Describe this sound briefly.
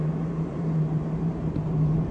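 Small 15 hp outboard motor idling with a steady, even hum.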